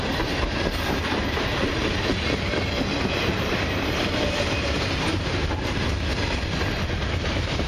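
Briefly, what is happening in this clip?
Freight cars of a long mixed freight train (centerbeam lumber flatcars, boxcars and autoracks) rolling past close by: a steady rumble and clatter of steel wheels on the rails.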